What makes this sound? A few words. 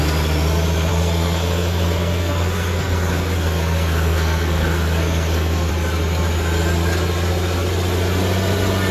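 excavator engine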